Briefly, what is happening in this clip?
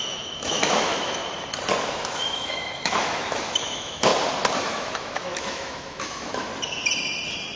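Badminton rackets hitting a shuttlecock in a fast doubles rally.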